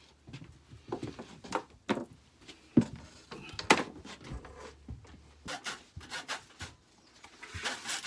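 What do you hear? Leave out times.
A small handsaw cutting through wooden carpet gripper rod, in several bursts of quick back-and-forth strokes, with scattered knocks and taps between.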